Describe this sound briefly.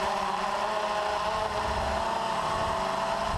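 Quadcopter's electric motors and propellers whining steadily, as heard from the aircraft itself.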